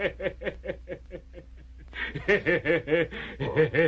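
A man laughing in a rapid, rhythmic chuckle of about seven pulses a second, in two runs with a short break near the middle; the second run is louder.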